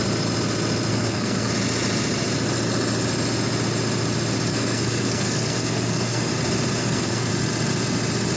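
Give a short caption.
4x4 truck engine running steadily, heard from inside the cab while it drives through deep snow, with a steady low hum and hiss.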